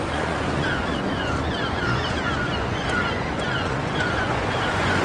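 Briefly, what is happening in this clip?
Steady surf-like rushing noise, with many short high chirps repeating throughout.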